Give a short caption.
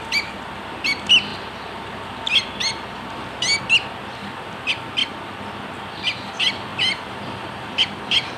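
Budgerigar chicks a few days old peeping.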